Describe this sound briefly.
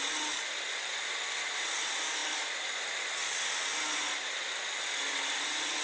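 Electric angle grinder starting up and cutting through a rusted steel toilet-bowl mounting bolt.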